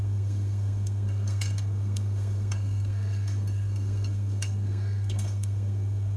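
A steady low hum, with a few faint light clicks scattered through it as chopped green chillies are added to nachos in a glass baking dish.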